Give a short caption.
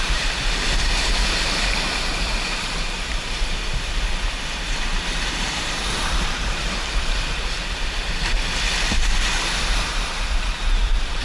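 Rushing whitewater of a river rapid, heard from a kayak running it, with low wind rumble on the microphone. A few sharp knocks.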